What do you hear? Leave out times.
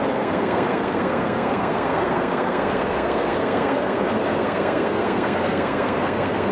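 Freight train cars rolling steadily past at speed: the continuous rumble and rattle of steel wheels on the rails.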